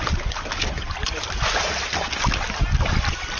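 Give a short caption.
Water sloshing and lapping against the hull of a wooden outrigger boat at sea, with wind rumbling on the microphone. A few small knocks sound here and there, and faint voices can be heard in the background.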